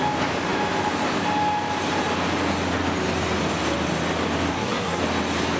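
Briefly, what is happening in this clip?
Large wheel loader's diesel engine running steadily under load while it clears blasted rock in a tunnel, the sound echoing off the tunnel walls.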